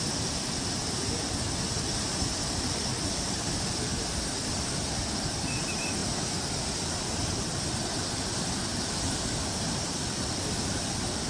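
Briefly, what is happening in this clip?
Floodwater of a flooded river rushing past in a fast, churning torrent, a loud, steady noise.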